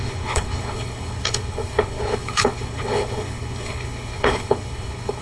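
Insulated multi-function electrician's pliers clicking and snipping as insulation is trimmed from the ends of cable cores: several sharp, irregular clicks, the loudest a little before four and a half seconds in.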